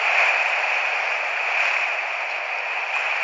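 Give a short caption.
Steady rush of whitewater rapids churning around a kayak, an even hiss with no separate splashes or knocks standing out.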